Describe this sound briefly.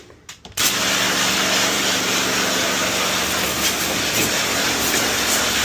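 A pressure washer sprays water onto the indoor evaporator coil of a Mitsubishi ductless mini split, rinsing off dirt and cleaner.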